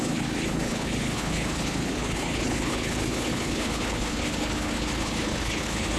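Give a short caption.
Norwood LumberMate LM30 portable bandsaw mill's gasoline engine running steadily.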